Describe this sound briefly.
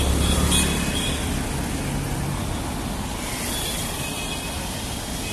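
City street traffic: a steady rumble of passing cars with horn toots.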